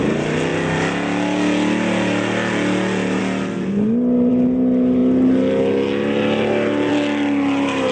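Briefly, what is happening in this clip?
Desert race trucks' engines running hard as they pass one after another, pitch rising and falling with the throttle.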